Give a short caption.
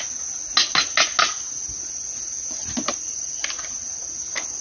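Steady high-pitched drone of insects, with scattered rustles and clicks of things being handled and packed into a woven basket, and light footsteps.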